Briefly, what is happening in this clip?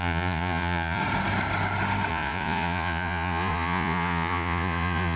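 Rice combine harvester running steadily: a constant low engine hum under an even mechanical noise from the machine.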